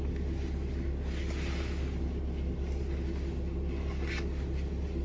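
Steady low hum of a Fiat 500 idling, heard from inside its cabin. A soft rustle about one to three seconds in and a faint click later on.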